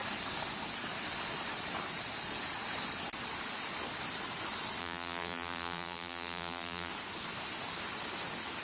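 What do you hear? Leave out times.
Summer cicada chorus: a steady, high-pitched droning hiss that holds at an even level without a break.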